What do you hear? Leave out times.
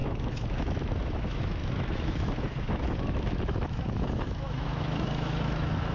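A small motorcycle engine running steadily while riding, with wind buffeting the microphone.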